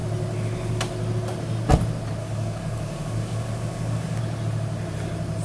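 SUV engine running steadily at low revs as the vehicle crawls in deep mud, with a single sharp knock about one and a half seconds in.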